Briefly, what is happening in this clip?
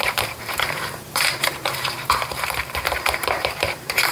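A fork beating a thick egg-and-flour dumpling batter in a small bowl.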